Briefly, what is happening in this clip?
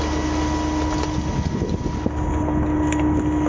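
Autocar/Heil front-loader garbage truck's engine and hydraulics running while the packer blade cycles through the hopper, compacting the load.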